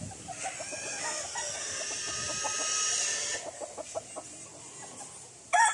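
Roosters clucking, then one rooster crows loudly near the end, a long call of several rising and falling notes.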